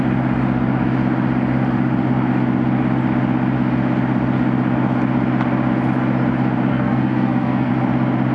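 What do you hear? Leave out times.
A motor running steadily at one constant pitch, a continuous even hum.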